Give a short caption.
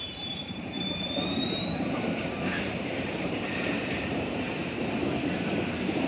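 MBTA Red Line subway train moving through the station.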